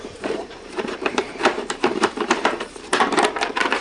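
Irregular light clicks and taps of small bolts and plastic fairing panels being handled by hand on a KTM Adventure motorcycle's front fairing, with a short cluster of sharper clicks about three seconds in.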